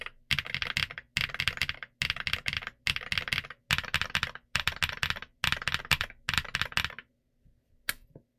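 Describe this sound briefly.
Typing on a stock Redragon Ucal K673 Max gasket-mounted mechanical keyboard.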